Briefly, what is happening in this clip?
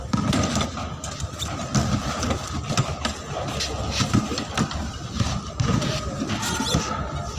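Manual wheelchairs being pushed and turned on a concrete court: irregular clicks and knocks from wheels, push rims and frames, over voices in the background.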